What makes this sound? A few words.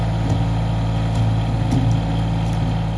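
tractor engine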